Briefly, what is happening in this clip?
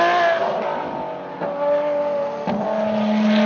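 Ferrari XX-programme track cars' V12 engines at high revs, the pitch climbing through each gear and dropping at the shifts, with several cars overlapping as they come past one after another.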